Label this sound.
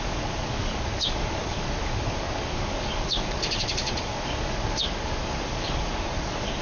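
sparrow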